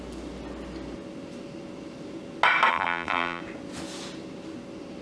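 Metal cutlery clinking against kitchen dishware: four quick ringing clinks a little over two and a half seconds in, then a short soft brushing sound.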